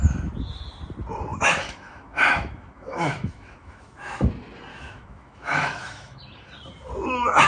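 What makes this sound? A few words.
breathing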